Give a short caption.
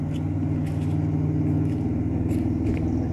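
An engine or motor running steadily with a low hum.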